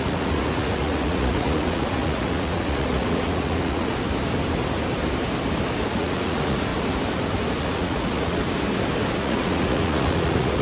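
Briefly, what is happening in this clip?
Whitewater of the Partnach river rushing through a narrow rock gorge: a loud, steady, unbroken noise of fast-flowing water.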